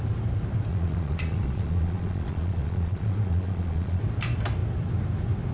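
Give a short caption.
Steady low machine hum, with a few light clicks of plastic metal-detector parts being handled.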